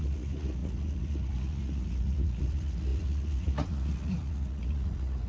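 Steady low rumble of a motor boat's engine, mixed with wind and water noise, and a single sharp click about three and a half seconds in.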